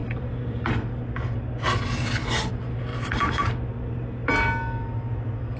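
Spatula scraping and sliding in a cast-iron skillet as a cooked egg is turned out onto a plate, with a few light clicks and one louder clink about four and a half seconds in that rings briefly. A low steady hum runs underneath.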